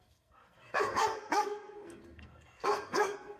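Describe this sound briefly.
Dog barking repeatedly in quick bursts of several barks, with short pauses between bursts.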